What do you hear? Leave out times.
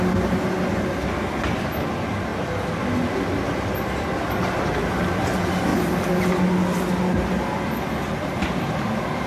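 Grassi Compact 160 sheet laminator running: a steady mechanical rumble from its rollers and conveyor, with a humming tone that comes and goes and a few sharp clicks as printed sheets are fed in by hand.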